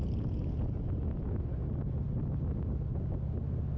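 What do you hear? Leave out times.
Wind rushing over the microphone of a moving motorcycle, with the motorcycle's engine running as a steady low rumble underneath.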